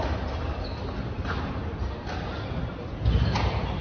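Squash rally: sharp knocks of the racket striking the ball and the ball hitting the walls of a glass court, roughly a second apart, with a louder thump a little past three seconds in. Spectators chatter in the background.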